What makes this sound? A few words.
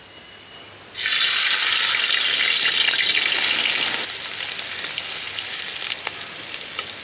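frying onions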